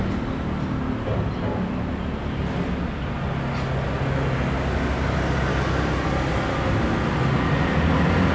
Jilin Rd., Taitung City - In front of the convenience store
Birds singing, Traffic Sound, In front of the convenience store
Zoom H2n MS+XY